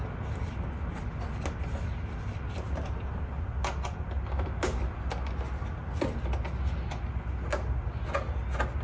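Scattered sharp clicks and taps of a hand tool and the plastic body panels of a motorcycle's tank-side fairing as its fasteners are worked, the loudest about halfway through and again near the end, over a faint low hum.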